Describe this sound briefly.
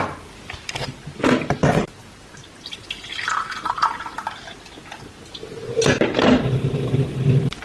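A few sharp knocks of kitchenware.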